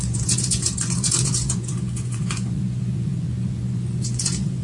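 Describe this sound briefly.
Typing on a computer keyboard.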